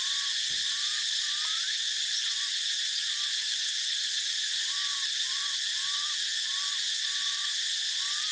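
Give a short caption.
Steady, high-pitched chorus of forest insects.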